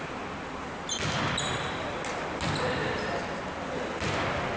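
A basketball bouncing on a hardwood court, three bounces about a second and a half apart, with short high squeaks among them.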